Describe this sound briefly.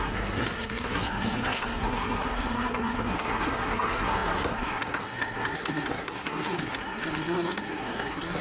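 Traxxas TRX-4 RC crawler's electric motor and gearbox whirring at low speed, the whir rising and falling with the throttle, with small clicks and crunches from its tyres on rock, gravel and dry leaves.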